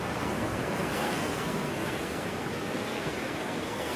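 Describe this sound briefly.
A steady rushing noise like surf washing in, swelling and easing a few times.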